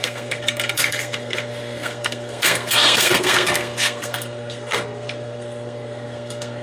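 Metallic clicks and rattles of a bicycle's front wheel being taken off its fork by hand, with the loudest burst of rattling about two and a half seconds in.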